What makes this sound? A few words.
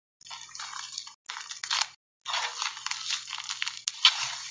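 slime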